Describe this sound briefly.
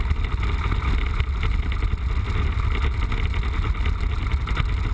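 Piper J-3 Cub's engine and propeller running steadily, heard from inside the cockpit along with the rush of air, during a landing approach.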